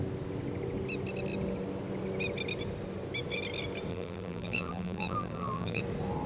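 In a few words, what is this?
lapwing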